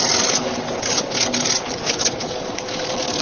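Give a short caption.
Sandpaper scratching back and forth over a small metal ring terminal on an outboard stop-switch wire, cleaning the terminal for good contact. It comes in strokes.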